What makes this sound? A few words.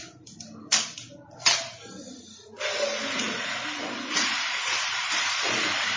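roller skate wheel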